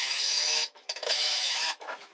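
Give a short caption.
Woodworking in a workshop: pine battens and tools knocked, slid and scraped on a bench.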